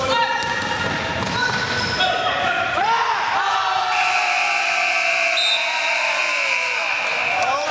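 A basketball bouncing on a hardwood gym floor amid players' shouts. About three and a half seconds in, the scoreboard buzzer sounds one steady tone for about three and a half seconds, stopping just before the end: the game clock has run out.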